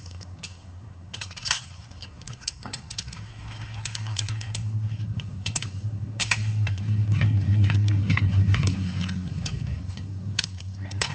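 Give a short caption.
Metal hand tools and main bearing caps and bolts clinking and clattering against a Mopar 383 big-block.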